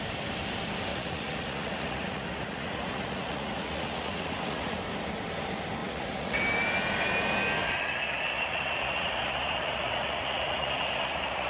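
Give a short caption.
Business-jet turbofans: a high, steady engine whine while taxiing.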